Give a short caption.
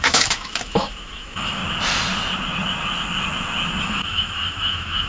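Dense, steady chorus of frogs calling without a break.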